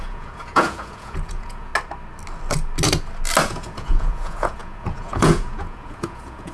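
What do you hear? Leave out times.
A cardboard trading-card box being handled and opened: irregular sharp clicks, taps and knocks as the outer sleeve is slid off, the box is set on the table and its lid is worked open.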